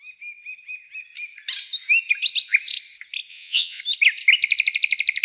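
Songbirds singing: short whistled and chirping notes from several birds, then near the end a fast, even trill of rapidly repeated notes.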